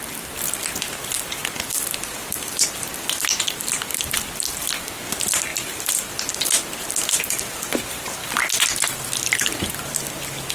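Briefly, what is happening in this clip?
Hands rubbing thick hand lotion over palms, backs and fingers, giving a dense run of irregular sticky, wet clicks and smacks.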